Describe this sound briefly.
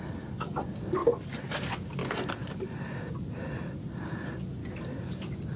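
Water lapping and sloshing against the hull of a small boat, with scattered light clicks and ticks.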